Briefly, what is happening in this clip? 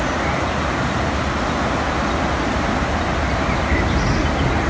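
Steady rushing of the Ahr river in flood, its swollen brown water pouring past over the bank, with scattered birdsong chirps over it.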